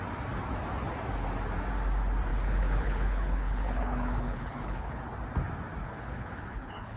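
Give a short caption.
Road traffic on a city street: cars driving past in a steady wash of tyre and engine noise.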